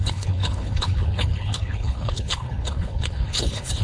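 Close-up crunchy chewing of pork belly: sharp, irregular crackles about three times a second as the crisp meat is bitten and chewed.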